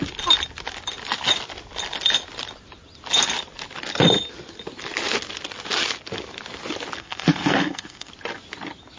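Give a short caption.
Plastic bags of hardware and cardboard box flaps being handled and rummaged through: irregular crinkling and rustling with scattered sharp clicks.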